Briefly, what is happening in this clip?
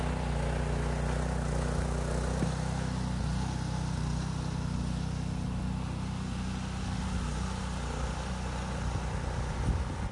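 Rear-tine rototiller's small gasoline engine running steadily under load as its tines churn sand into clay soil.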